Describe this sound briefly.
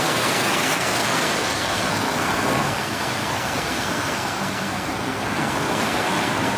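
Small waves breaking and washing up a sandy beach.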